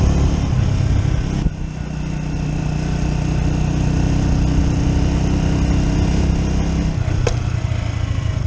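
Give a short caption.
Keeway Superlight 125 motorcycle engine running while being ridden, its pitch shifting with throttle and gear changes.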